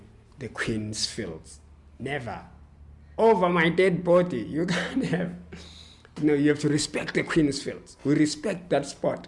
Amakhosi Cultural Centre, Makokoba, Bulawayo, Zimbabwe - Unknown heroes...
… going back in history, again hardly anyone knows the fascinating stories, Cont continues… such as these of women heroes …
29 October 2012